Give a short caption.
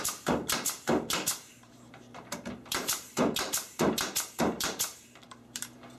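Husky 18-gauge pneumatic brad nailer firing brads into a block of wood.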